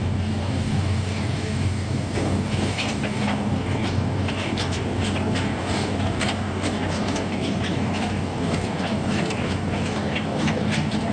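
Hitachi amphibious excavator's diesel engine running steadily with a deep hum, while irregular metallic clicks and clanks, typical of its pontoon track chains, start about two and a half seconds in and keep on.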